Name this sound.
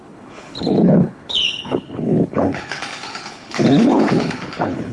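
marmot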